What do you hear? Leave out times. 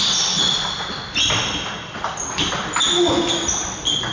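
Table tennis ball clicking rapidly back and forth between bats and table through rallies, each hit a short sharp tick, in a reverberant sports hall. Voices carry in the background.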